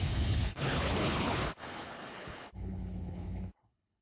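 Loud wind and surf noise on a beach, the even rush of wind on the microphone and waves, cut off abruptly into further short noisy snippets about once a second. A steady low hum follows, and the sound stops dead near the end.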